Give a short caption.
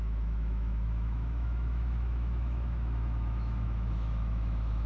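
Diesel engine of a wheel loader running under load as it lifts a pickup truck on its forks.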